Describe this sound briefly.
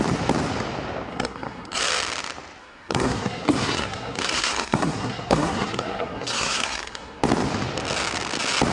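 1.3G display fireworks firing in a continuous barrage: shots and aerial bursts go off one after another with hissing between them, pausing briefly a few times.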